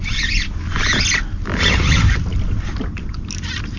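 Water splashing and sloshing around a kayak in uneven bursts about once a second, over a low steady rumble.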